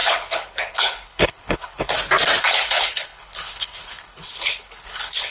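Tarot cards being shuffled by hand and laid on a table: faint runs of quick card flicks and rustles in three short bursts, with brief pauses between them.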